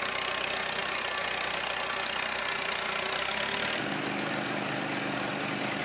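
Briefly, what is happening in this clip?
Old tractor engine idling steadily.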